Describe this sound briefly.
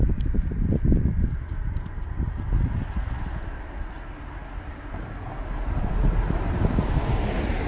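A car drives past on the road.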